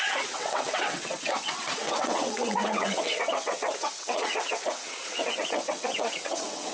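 Chickens clucking, a string of short, irregular calls.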